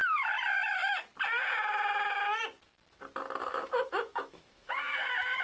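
Yellow-naped Amazon parrot giving drawn-out, wavering, whine-like "mmn" calls, her "yum" sound of liking something. A rising-and-falling note comes first, then long held notes, broken by a choppier stretch in the middle.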